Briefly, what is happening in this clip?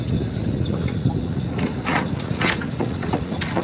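Nylon cast net being handled by hand as small fish are picked out of the mesh, with scattered sharp clicks and ticks.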